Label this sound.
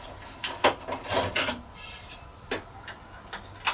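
light tube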